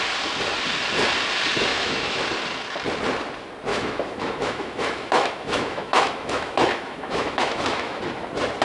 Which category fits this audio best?
Soundscapes > Urban